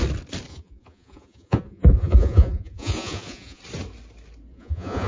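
Protective plastic wrapping crinkling and rustling in several bursts as it is handled and pulled off a UPS unit, with one heavy thump about two seconds in.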